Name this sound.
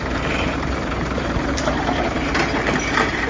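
tractor engine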